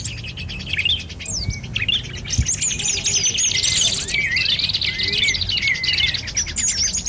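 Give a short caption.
A bird-lure recording of many small birds chirping and trilling at once in a noisy, busy chorus of high calls, with fast trills and short repeated chip notes.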